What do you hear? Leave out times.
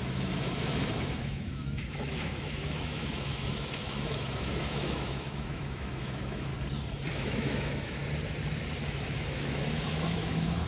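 Small waves washing onto a sandy shore, with a steady low motor drone underneath.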